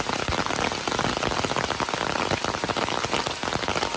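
Heavy rain falling, a dense hiss packed with many sharp, close drop strikes. It drops suddenly to a quieter rain near the end.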